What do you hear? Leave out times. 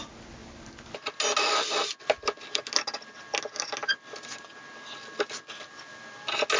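A metal doweling jig is handled and set on a pine board, giving scattered clicks and knocks.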